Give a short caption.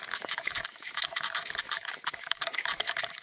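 Mountain bike clattering over a bumpy dirt singletrack: a dense, irregular run of knocks and rattles from the frame and the tyres on rough ground.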